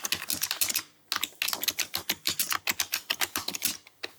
Sound effects > Objects / House appliances
CMPTKey Cinematis RandomFoleyVol5 Peripherals Keyboard Generic Typing Normal
Steady, rhythmic typing with clear mechanical clicks. This is one of the several freebies from my Random Foley | Vol.5 | Peripherals | Freebie pack.
clicks, foley, keyboard, keystrokes, mechanical, neutral, peripheral, rhythmic, steady, typing